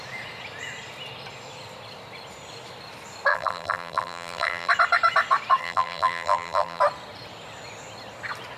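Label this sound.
turkey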